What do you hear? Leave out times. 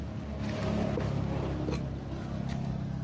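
A steady low motor hum runs underneath, with a few sharp clicks from a knife working on a wooden chopping block as an eel is slit open.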